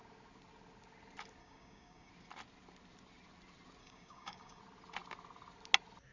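Small sharp clicks and ticks from handling a circuit board and bending a resistor's wire leads through it, five or so spread out, the sharpest about five and a half seconds in. A steady background hiss with faint tones runs beneath and cuts off just after that click.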